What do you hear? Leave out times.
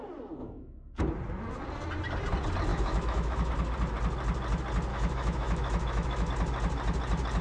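A steady whine winds down and fades.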